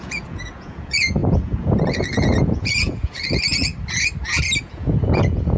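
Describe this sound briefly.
Rainbow lorikeets giving many short, high-pitched screeching calls in quick succession, with low rumbling bursts mixed in.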